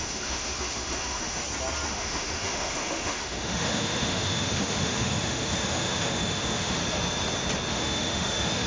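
Steam-driven machinery running with a steady hiss. About three and a half seconds in it changes to a small vertical steam engine driving a generator, with a steady high-pitched whine over the hiss.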